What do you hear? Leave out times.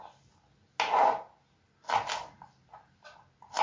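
Kitchen knife chopping adamant creeper (pirandai) stems into small pieces on a plastic cutting board.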